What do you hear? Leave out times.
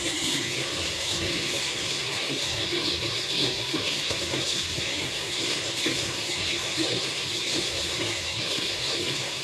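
Popcorn machine running with a steady hiss.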